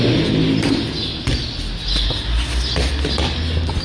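A football being struck back and forth between barefoot players over a plastic table: four sharp smacks of the ball, the last two close together about three seconds in.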